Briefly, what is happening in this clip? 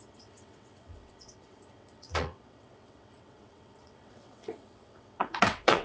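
Tap water running faintly and splashing as cuttlefish tentacles are rinsed under it, with small drips and ticks.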